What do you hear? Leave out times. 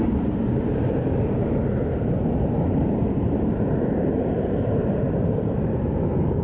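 Boeing 727's three Pratt & Whitney JT8D turbofans at takeoff power as the jet climbs away: a loud, steady jet roar whose high end slowly fades as it recedes.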